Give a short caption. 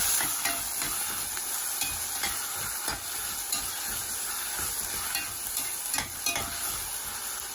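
Sliced onions, ginger, garlic and green chillies sizzling steadily in ghee and oil in a heavy pot while a slotted spatula stirs them, with frequent sharp clicks and scrapes of the spatula against the pot.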